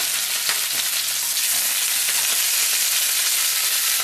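Flathead fillets frying in hot sunflower oil in a stainless steel frying pan: a steady sizzle.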